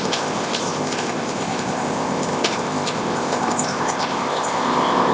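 Steady rain falling, with many small ticks of drops landing on nearby surfaces, growing a little louder near the end.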